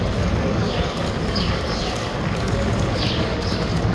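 Street ambience with footsteps on pavement and birds chirping. The chirps are short, falling notes repeated a few times a second.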